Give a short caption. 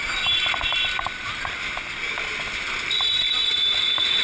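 Street sounds of riding a bicycle along a rough lane: irregular sharp clicks and rattles over a steady hiss.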